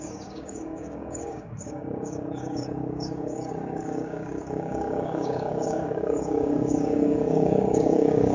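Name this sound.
sparrow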